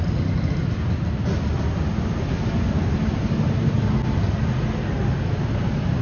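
Steady low mechanical rumble, like a nearby engine running.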